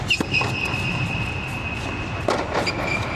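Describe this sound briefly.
Tennis rally on an indoor hard court.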